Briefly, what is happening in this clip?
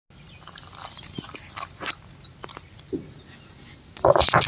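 Stone roller grinding and crushing on a flat stone grinding slab (ammi kal): a quiet stretch of faint clicks.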